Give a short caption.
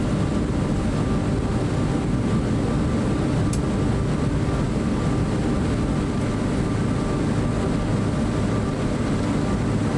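Cabin noise inside a Boeing 777-300 taxiing on the ground: a steady low rumble from the engines at taxi power and the wheels rolling, with a few faint steady whining tones above it.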